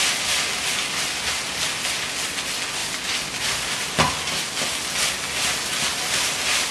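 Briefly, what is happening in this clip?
Fried rice with garlic and green onion sizzling in a nonstick wok while a plastic spatula stirs and scrapes it.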